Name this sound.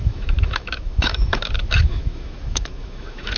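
ramrod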